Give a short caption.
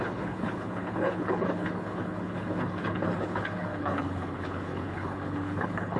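CASE backhoe loader's diesel engine running steadily under load as its backhoe bucket digs into a bed of loose stones, with sharp clacks and clatter of rocks knocking against the bucket and each other, coming in bunches over and over.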